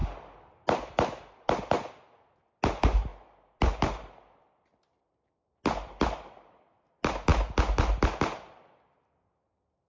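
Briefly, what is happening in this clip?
Gunshots fired on a timed practical-shooting run.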